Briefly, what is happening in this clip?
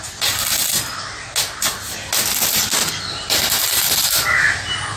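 Arc welding on a metal tube frame.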